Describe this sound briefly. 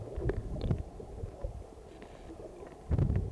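Muffled underwater water noise.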